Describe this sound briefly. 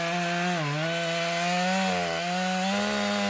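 Two-stroke gas chainsaw idling.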